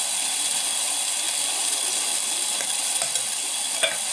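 Water running steadily from a bathroom tap, with a light knock near the end.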